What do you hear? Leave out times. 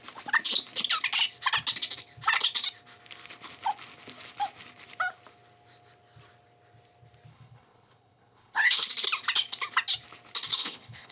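A baby's excited noises: two bursts of rapid, huffing, gasping breaths.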